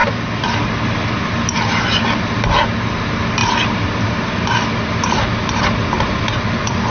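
Shrimp and vegetables frying in a pan while a utensil stirs them. Irregular clicks and scrapes of the utensil on the pan sound over the sizzle.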